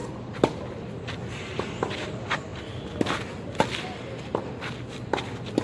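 Tennis rally on a clay court: sharp pops of the racket striking the ball, about nine in six seconds, the loudest about two-thirds of a second in, mixed with the ball's bounces. Shoes shuffle and step on the clay between the hits.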